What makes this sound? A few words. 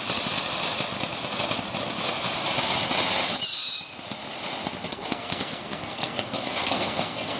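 firework fountain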